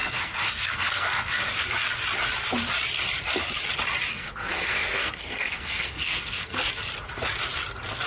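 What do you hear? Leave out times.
Steel trowel scraping acrylic fine-finish stucco across a wall in repeated strokes, with a few sharp clicks in between.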